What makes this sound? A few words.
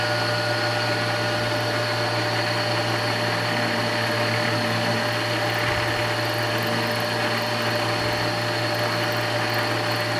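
rose engine lathe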